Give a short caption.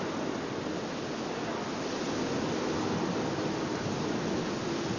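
Airbus A330-200 airliner on final approach with gear down, jet engine noise from low overhead as it moves away toward the runway.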